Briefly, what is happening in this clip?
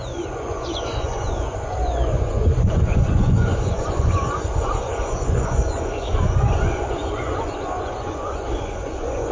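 Open-field ambience: scattered bird chirps and short falling calls over a steady, high, pulsing buzz.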